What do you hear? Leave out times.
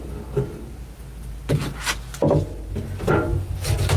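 Irregular knocks and clatters of split firewood and kindling being handled and loaded into a small steel wood stove.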